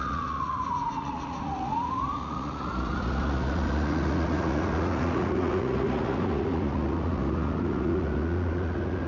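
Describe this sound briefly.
Emergency vehicle siren wailing, its pitch sweeping slowly up and down over and over, over steady street traffic.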